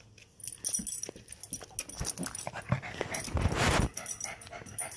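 Puppy snuffling and scuffling right at the microphone, with many short clicks. The loudest burst, a rubbing noise, comes just before four seconds in, as it presses up close.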